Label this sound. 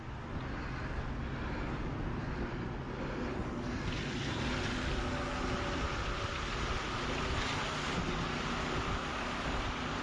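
trike wheels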